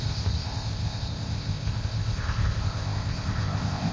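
Massey Ferguson 385 tractor's diesel engine running steadily under load as it pulls a trolley heaped with sand.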